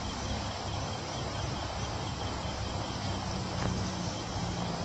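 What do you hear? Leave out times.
Low steady hiss of fish roe frying in a steel kadai.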